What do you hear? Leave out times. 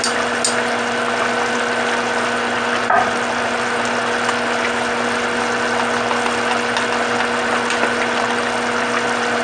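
Pot of chili broth bubbling at a boil over a steady low hum.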